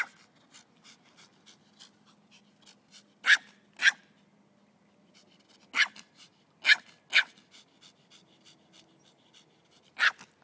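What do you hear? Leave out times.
Yorkshire terrier yapping: about a dozen short, sharp, high-pitched barks at uneven intervals, often two in quick succession.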